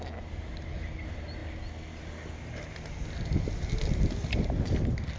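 Rope and climbing gear rubbing and shifting against a helmet-mounted camera during a descent on a single rope, with a few faint clicks of hardware. There is a louder stretch of rubbing and buffeting from about three and a half seconds in.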